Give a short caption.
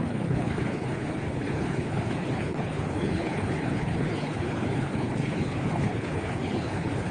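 A swollen, fast-flowing river in flood after heavy rain, its muddy water rushing past the bank: a steady, low rushing noise that holds an even level throughout.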